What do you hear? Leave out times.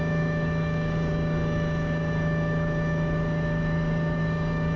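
Hummingbird helicopter's engine and rotors heard from inside the cabin: a loud, steady low hum with several steady higher whines over it, holding even throughout.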